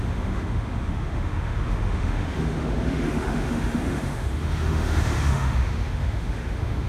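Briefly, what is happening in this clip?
Street traffic: a motor vehicle passes close by.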